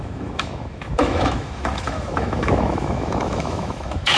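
Skateboard wheels rolling on concrete with a steady low rumble, broken by a sharp clack of the board about a second in and a louder clack near the end.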